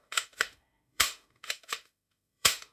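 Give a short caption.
White plastic toy air pistol's mechanism being worked by hand: about a dozen sharp plastic clicks and snaps, mostly in pairs, a few with a brief ring after them.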